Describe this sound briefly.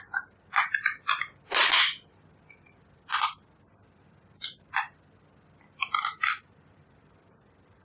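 Irregular sharp clicks and small cracks of a plastic spatula scraping and prying pressed eyeshadow out of a plastic palette over slime, with handling of a plastic glitter bag.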